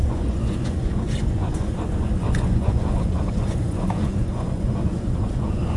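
Fishing boat's engines running with a steady low rumble.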